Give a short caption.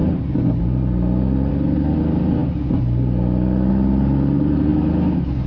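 Straight-piped Cummins diesel of a Kenworth C500 winch tractor under way, heard from inside the cab.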